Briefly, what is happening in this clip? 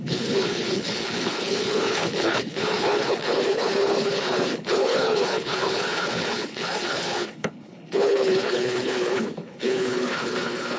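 Cordless electric fillet knife running as it cuts through a bluegill. Its motor buzzes steadily with a slightly wavering pitch and cuts out briefly a few times.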